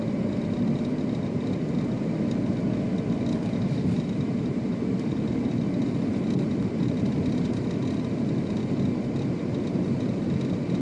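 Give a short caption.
Car driving on a snow-covered road: a steady low rumble of engine and tyres.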